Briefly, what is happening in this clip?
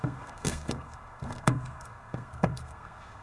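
Handheld blade scraper scraping vinyl sticker lettering off an aluminum boat hull, in short irregular strokes.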